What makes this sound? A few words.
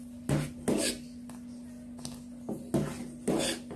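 ladle and pot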